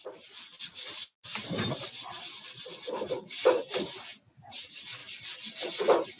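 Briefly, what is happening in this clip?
Rustling and rubbing noise close to the microphone, in short, irregular scratchy strokes, like hands handling paper or objects at a desk.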